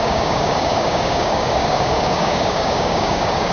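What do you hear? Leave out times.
Mountain headwater stream rushing over boulders and a small cascade, running high after rainy-season rain: a steady, even rush of water.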